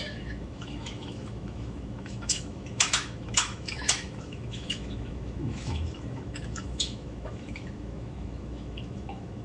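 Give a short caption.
Scattered clinks and knocks of cutlery, dishes and a mug being handled at a meal table.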